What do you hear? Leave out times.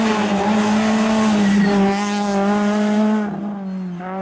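Rally cars racing on a tarmac stage: the engines are held high in the revs, their pitch dropping and climbing again as the cars brake and accelerate through the corners.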